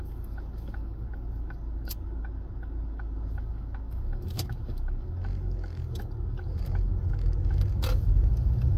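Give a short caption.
Car driving on a road, heard from inside the cabin.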